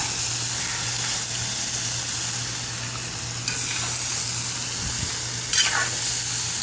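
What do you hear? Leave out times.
Carrots, meat and onions sizzling steadily in hot oil in a large cast-iron kazan, with a few short scrapes of a metal skimmer stirring them against the pot.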